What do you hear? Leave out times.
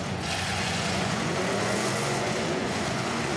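Several demolition derby cars' engines revving hard, their pitch rising and falling again and again as the cars push against each other, echoing in an indoor arena.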